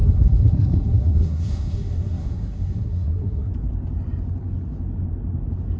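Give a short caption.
Steady low road rumble of a car driving, heard inside the cabin.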